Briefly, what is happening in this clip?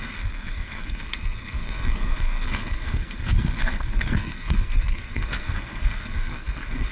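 Downhill mountain bike ridden fast over rough forest trail: wind buffeting the mounted camera's microphone, with a rumble from the tyres and a constant run of knocks and rattles as the bike hits roots and rocks.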